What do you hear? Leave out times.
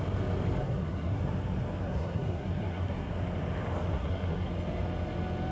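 Motorcycle engine running steadily at cruising speed while riding, with road and wind noise.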